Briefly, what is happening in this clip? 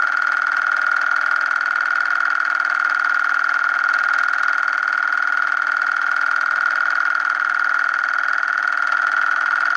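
Steady mechanical whir of a running motor: a constant high-pitched hum that never changes in level or pitch.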